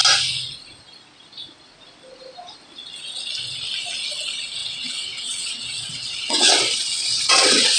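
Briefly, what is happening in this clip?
Cauliflower pieces sizzling in a kadai while a metal spatula stirs and scrapes them against the pan.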